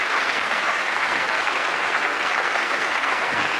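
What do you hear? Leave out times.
Studio audience applauding steadily after a comedy punchline.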